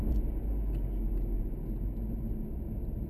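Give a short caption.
Car cabin noise while driving: a steady low rumble of engine and tyres on the road.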